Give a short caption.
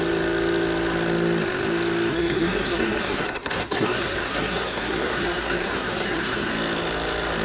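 An impact wrench hammers on a stubborn bolt.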